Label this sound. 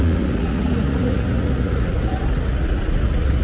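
vehicle engine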